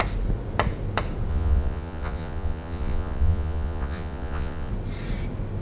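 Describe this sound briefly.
Chalk on a chalkboard as axis lines and letters are drawn: a faint string of short, sharp taps and strokes.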